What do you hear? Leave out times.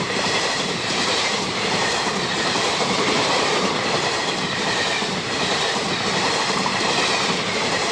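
Passenger train coaches rushing past at speed, with steady rail rumble and wheel clatter over the track.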